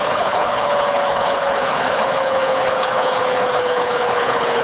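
Flight-deck noise of a Boeing 737 MAX accelerating down the runway at takeoff thrust just past V1: a steady rush of airflow, engine and runway rolling noise, with a faint tone that slowly falls in pitch.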